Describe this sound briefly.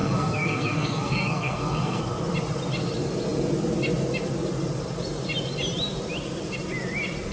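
European robin singing: short, varied high warbling phrases with sudden pitch jumps and brief pauses between them.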